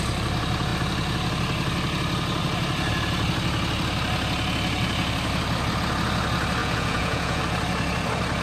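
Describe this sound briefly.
A truck engine idling steadily, an even low hum with no change in speed.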